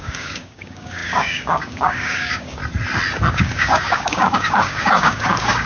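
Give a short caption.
Domestic ducks quacking.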